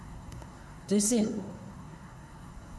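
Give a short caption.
Steady electrical mains hum from a microphone and sound system, heard through a pause in speech.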